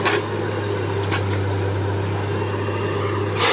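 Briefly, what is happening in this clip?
Borewell drilling rig's diesel engine running under load, its pitch rising and falling several times as it is revved up and eased back.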